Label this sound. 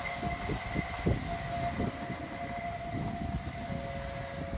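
warning signal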